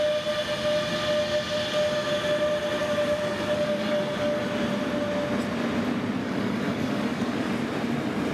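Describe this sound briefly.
A DB Class 185 electric locomotive passes, hauling a freight train.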